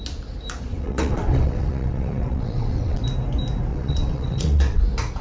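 Passenger lift car travelling upward between floors: a low, steady ride rumble with scattered clicks and rattles.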